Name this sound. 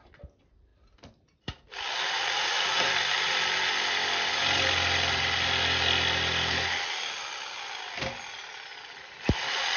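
power planer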